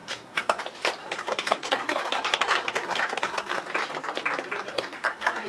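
A crowd applauding, starting about half a second in and quickly growing dense. Near the end the claps become more even and regular.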